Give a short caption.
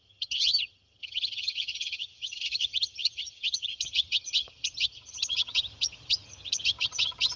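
European goldfinch singing.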